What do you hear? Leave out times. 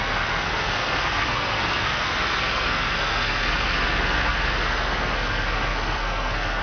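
Road traffic: a steady roar of passing vehicles.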